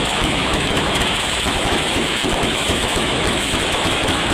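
Consumer fireworks going off close by: a loud, continuous crackle of rapid pops with no pause.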